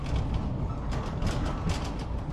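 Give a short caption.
Electric tram humming steadily while standing, with a few sharp clacks.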